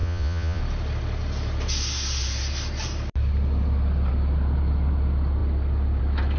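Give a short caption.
GMC C8500 dump truck idling steadily.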